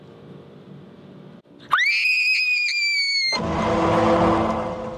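A person's loud, very high-pitched scream about two seconds in, held for about a second and a half and cut off abruptly. It is followed by a rushing noise that swells and then fades.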